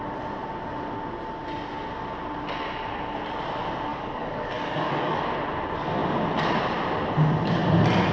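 Ice rink ambience: a steady hum carrying a thin steady tone, with skate blades scraping the ice. The scraping grows louder in stretches from about halfway through and is loudest near the end.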